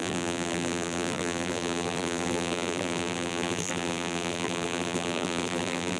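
Fast-flowing floodwater rushing steadily as rubber wellington boots wade and slosh through it. A brief sharp tick about three and a half seconds in.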